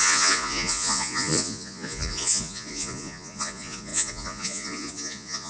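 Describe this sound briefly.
Puppies suckling at their mother's teats: scattered, irregular wet smacking and sucking clicks.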